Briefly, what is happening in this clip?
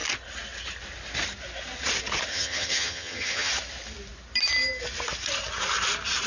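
Paper towel and scraper rubbing and scraping caked sawdust and bar-oil grime off a chainsaw's clutch drum and sprocket cover area, in faint scattered scrapes and small clicks.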